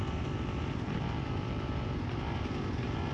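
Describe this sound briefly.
Many dirt bike engines running together at idle, with short revs now and then.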